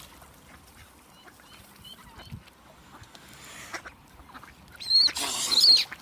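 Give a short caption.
Mallards and mute swans calling at the water's edge.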